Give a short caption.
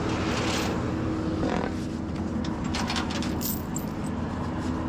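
A steady engine hum and road-traffic rumble, with scattered metal clicks and clinks from strap and hook hardware being handled.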